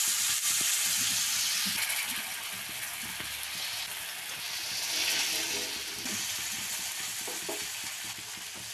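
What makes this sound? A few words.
frying fish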